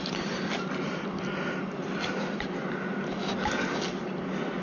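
Upsweep carving knife paring shavings from a wooden figure by hand: several faint, short cutting snicks spread through, over a low steady hum.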